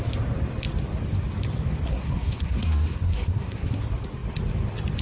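A car's steady low road rumble, with light clicks and rattles scattered through it.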